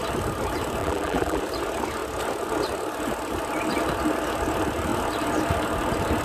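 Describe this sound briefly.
Steady rolling and wind noise of a bicycle being ridden, with no single sound standing out.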